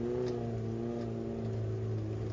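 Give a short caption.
Small four-cylinder Suzuki Jimny engine heard from inside the cab, pulling steadily under load, its pitch rising and falling slightly as the throttle changes.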